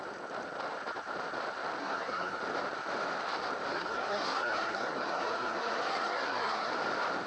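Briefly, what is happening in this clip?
Wind rushing over the microphone of a camera on a mountain bike riding down a snowy track.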